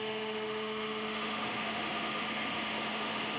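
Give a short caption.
Truck-mount carpet cleaning machine running steadily on its Honda EFI IGX700 twin-cylinder engine, an even drone with a strong steady tone.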